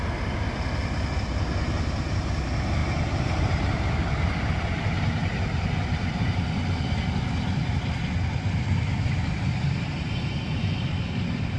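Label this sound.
diesel locomotive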